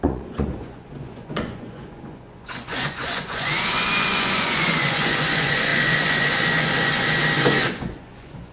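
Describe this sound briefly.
Cordless drill driving 3/4-inch galvanized decking screws through a mount into a plastic kayak hull: a few short trigger pulses.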